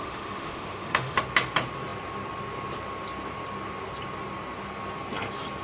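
Wooden spoon knocked four times in quick succession against a saucepan, then once more near the end, over a steady faint background hum.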